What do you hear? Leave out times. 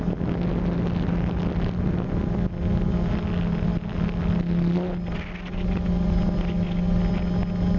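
DJI Phantom quadcopter's motors and propellers making a steady buzzing hum over a rush of air noise.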